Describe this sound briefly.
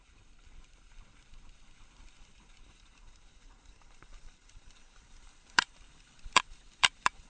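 Skis sliding and scraping over packed snow during a downhill run, with wind buffeting the camera's microphone as a constant low rumble.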